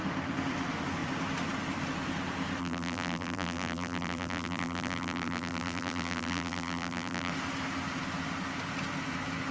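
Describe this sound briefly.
Yanmar AW82GV rice combine harvester running while cutting rice: a steady diesel engine drone with a held hum over a dense mechanical rush from its cutting and threshing works.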